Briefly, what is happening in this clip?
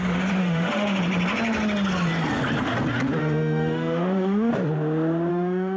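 Rally cars driven hard one after another. Each engine's pitch climbs and drops back with every gear change as the car accelerates past, and there are abrupt jumps where one car's pass gives way to the next.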